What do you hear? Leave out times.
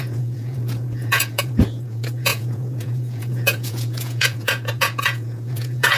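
Metal kitchen tongs clicking and scraping while serving food from a skillet onto foam plates: scattered single clinks and several short runs of quick clicks. A steady low hum runs underneath.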